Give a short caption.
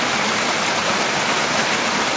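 Twin small waterfalls splashing over rocks into a shallow stream pool: a steady, unbroken rush of falling water.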